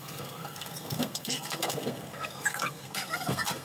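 Scattered light knocks and taps from timber battens and foilboard being handled on a van's bare metal floor, mixed with short faint chirping or squeaking sounds.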